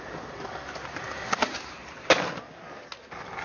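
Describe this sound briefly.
Skateboard wheels rolling over concrete, with several sharp clacks of the board striking the ground.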